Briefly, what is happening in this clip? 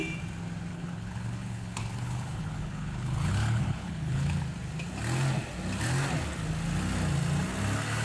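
Engine of an off-road 4x4 working along a rough track.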